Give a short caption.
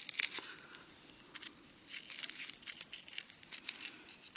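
Thin cigarette rolling paper crinkling and rustling between fingertips as a cigarette of loose tobacco is rolled by hand: many short, faint, irregular rustles.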